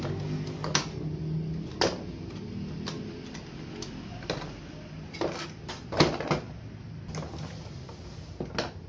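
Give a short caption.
Irregular clicks, knocks and rattles of plastic and metal parts being handled as a Sony VCD component is disassembled: the plastic disc-mechanism frame, a metal heatsink and circuit boards being moved and pulled out.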